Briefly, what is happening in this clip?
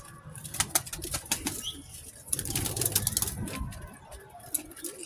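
Domestic pigeons cooing in low murmurs, with scattered flutters of wing flapping.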